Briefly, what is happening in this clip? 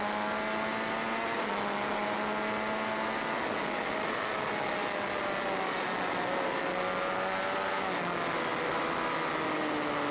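Honda VFR400's 400cc V4 engine heard from on board at racing speed, revving up to around 13,000 rpm through the gears and falling away when the throttle is shut into corners, its pitch climbing and stepping with each gear change. A steady rush of wind noise runs underneath.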